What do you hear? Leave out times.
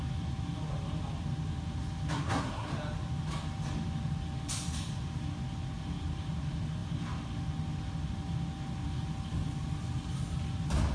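Steady low rumble of kitchen fans and appliances with a thin steady whine over it, and a few scattered clatters of kitchenware.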